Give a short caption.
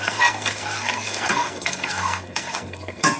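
Metal ladle stirring a thick vegetable sauce in a stainless steel pot, scraping and knocking against the pot's sides and bottom.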